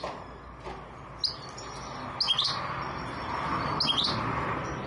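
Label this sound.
goldfinch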